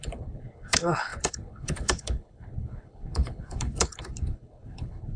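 Computer keyboard typing: irregular keystrokes as a short phrase is typed.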